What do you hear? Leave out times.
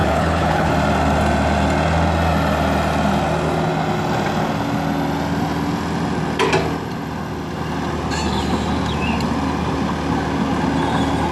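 Komatsu PC120 excavator's diesel engine running steadily under working load as the arm and bucket move soil.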